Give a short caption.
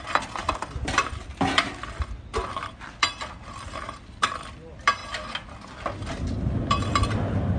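QT4-40 semi-automatic concrete block machine's vibrating table running in two long steady stretches.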